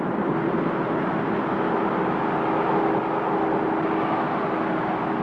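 Steady outdoor traffic noise with a steady two-note hum running through it, cutting in suddenly at the start.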